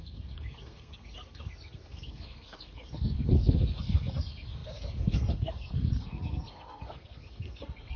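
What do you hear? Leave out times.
Young chicks peeping constantly as they feed, many short high calls overlapping.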